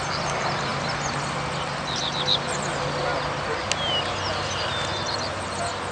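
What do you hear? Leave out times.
Open-air background: a steady rushing noise from wind on the microphone.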